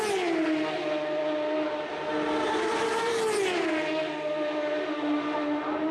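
Classic superbike racing motorcycles passing flat out, two in quick succession, about half a second in and about three and a half seconds in, each engine note dropping in pitch as the bike goes by, then the engine sound trailing away at a steady pitch.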